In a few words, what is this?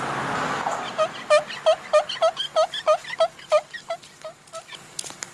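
animal call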